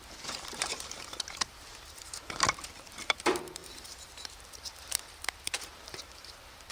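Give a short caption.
Dry fallen leaves and twigs, lit with rolled kitchen paper, catching fire in a metal fire pit: crackling and rustling with many sharp snaps.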